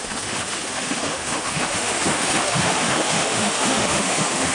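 Water splashing and spraying in a steady rush as a man runs barefoot across floating plywood boards, his feet slapping the boards and churning the water. It starts abruptly and builds a little over the first couple of seconds.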